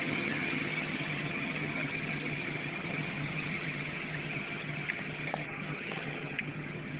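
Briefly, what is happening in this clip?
Outdoor ambience: a steady low hum of distant motor traffic under a steady high insect-like buzz.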